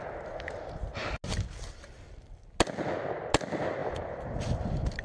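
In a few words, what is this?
rifle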